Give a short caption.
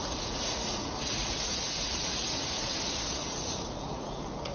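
Outdoor background noise with a few faint high chirps.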